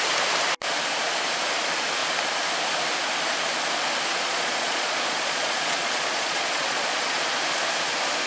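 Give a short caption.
Steady rush of water falling at a waterfall.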